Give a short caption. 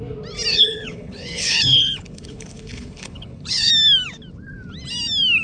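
Kitten meowing over and over.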